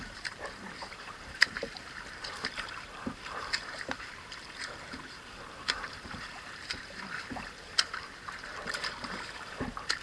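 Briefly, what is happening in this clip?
Water splashing and lapping close to the waterline as a kayak is paddled alongside a freestyle swimmer: irregular short splashes from paddle and arm strokes over a steady wash of water.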